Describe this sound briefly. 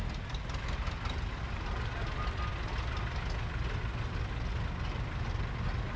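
A 1938 Fordson Model N tractor's 4.4-litre four-cylinder petrol/TVO engine running steadily.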